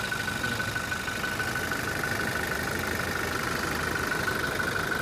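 Toyota Innova Venturer's 2.4-litre 2GD four-cylinder turbodiesel idling steadily with the hood open, a steady high whine running over the engine note.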